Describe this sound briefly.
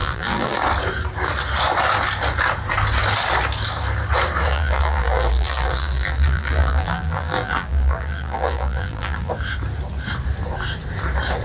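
Pit bull puppies nursing.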